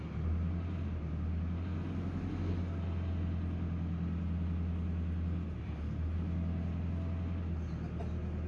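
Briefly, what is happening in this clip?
A houseboat's engine running steadily while the boat is under way: a constant low hum that holds even throughout.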